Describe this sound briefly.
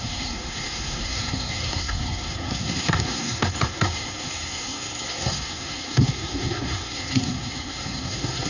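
Tap running into a stainless steel sink, water splashing over a plastic tumble dryer lint filter being rinsed by hand.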